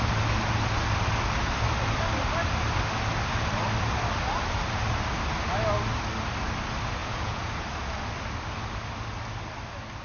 map is older so there's still no funicular to the top of Snezka mountain
Pec pod Sněžkou, Czechia, 15 August 2017